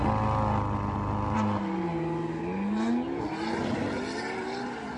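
McLaren MP4-12C twin-turbo V8 and Porsche 911 GT3 RS flat-six launching together in a drag race. The engines rev up hard off the line and are loudest for the first second and a half, then the pitch drops and climbs again through the gear changes as the sound fades away down the strip.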